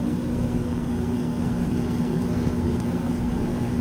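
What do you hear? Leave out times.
Steady low mechanical hum with one constant pitched tone running through it.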